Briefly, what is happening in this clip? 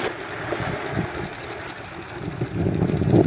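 Water splashing and rushing along the hull of a small sailing dinghy under way, with wind noise on the microphone.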